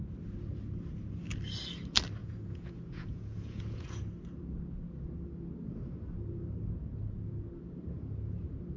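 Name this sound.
trolling motor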